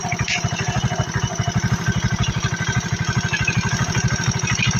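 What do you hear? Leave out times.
A small engine idling steadily, a fast, even putter that runs on without change, with a couple of faint clicks.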